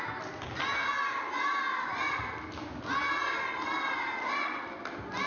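A group of children shouting together in unison, a long drawn-out call repeated about every two and a half seconds, calling for a guest to come out.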